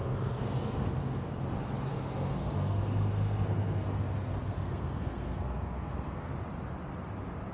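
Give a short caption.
City street traffic.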